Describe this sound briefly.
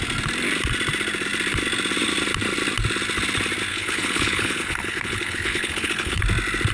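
Dirt bike ridden hard around a motocross track, its engine revving up and down through the gears, with clatter and knocks from the bike over rough dirt.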